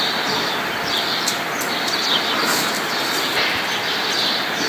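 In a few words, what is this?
bird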